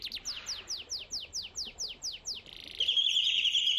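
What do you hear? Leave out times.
Caged kinoi songbird singing.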